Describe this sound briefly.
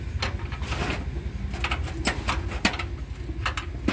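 Irregular metallic clicks and knocks of a spanner on the steel mounting bolts of a diesel engine's base frame, as the bolts are fitted and tightened. A steady low rumble runs underneath.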